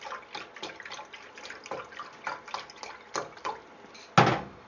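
Chicken broth pouring from a carton's spout into a glass measuring cup, in irregular gurgles and splashes. A single loud thump about four seconds in.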